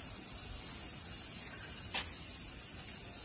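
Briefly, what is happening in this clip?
Chorus of cicadas.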